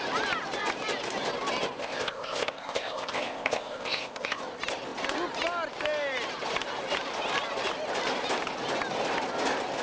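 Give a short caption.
A group of children clapping rapidly and chanting together.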